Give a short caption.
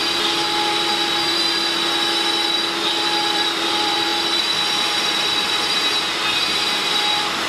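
A CNC router's spindle cutting into a solid-wood board, with its dust extraction running.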